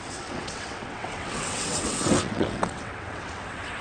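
Outdoor street noise: a steady hiss that swells for about a second near the middle, with a few light clicks.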